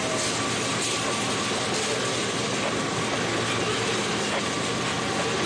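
Freight train of tank cars rolling past: a steady noise of steel wheels running on the rails.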